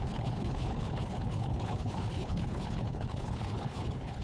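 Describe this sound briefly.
Car driving on a rain-soaked road, heard from inside the cabin: a steady rumble of engine and wet tyres, with rain pattering on the car and the windshield being wiped.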